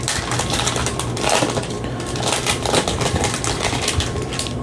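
Foil wrapper of a Panini Chronicles football card pack being torn open and crinkled by hand, a run of quick crackles with the loudest about one and a half seconds in, as the cards are drawn out of it.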